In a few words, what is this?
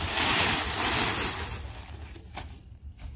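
dry leaves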